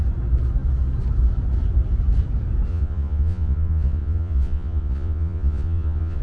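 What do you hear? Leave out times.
Outdoor city ambience while walking: a steady low rumble with faint voices, and soft footsteps at walking pace through most of it.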